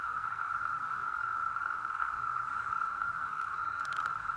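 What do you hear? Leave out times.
Brood X periodical cicadas in a dense, deafening chorus: a steady, unbroken drone held on one pitch, with a couple of faint clicks.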